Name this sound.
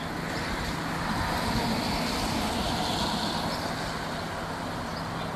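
traffic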